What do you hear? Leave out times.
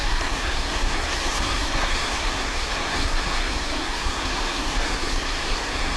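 Whitewater river rushing steadily, with a heavy low rumble underneath.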